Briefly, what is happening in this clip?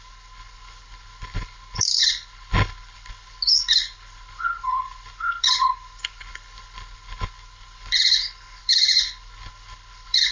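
Caged painted firetail and Gouldian finches calling, many short, high chirps in quick irregular runs, some in close pairs.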